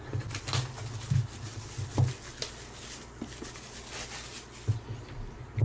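Plastic shrink wrap being slit with a razor blade and peeled off a cardboard dash cam box, in scattered crinkles and rustles as the box is handled, with a short thump near the end.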